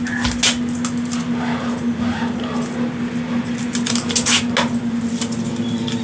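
Light clicks, taps and scrapes from hands working at a motorcycle's plastic rear fender and number plate, most of them about three and a half to four and a half seconds in. A steady low hum runs underneath.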